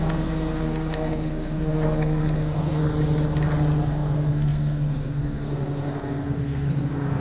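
Thermite burning on a cast-iron engine block: a steady hiss with a low, even hum, swelling a little in the middle and easing toward the end.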